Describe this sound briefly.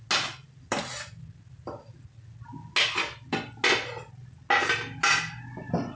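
A metal spoon clinking and scraping against a glass bowl and the bowl of gram flour as the flour is tapped out of it: a run of sharp irregular clinks.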